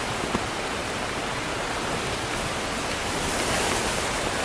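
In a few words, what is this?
ambient noise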